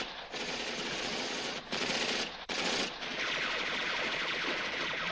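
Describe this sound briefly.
Machine-gun fire in long bursts with short breaks between them.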